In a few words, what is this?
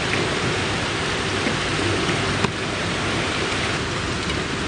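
rain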